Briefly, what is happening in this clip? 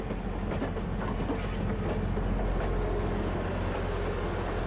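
Vintage passenger cars of a steam-hauled train rolling past at close range, with a steady rumble of steel wheels on rail and repeated clicking as the wheels cross the rail joints.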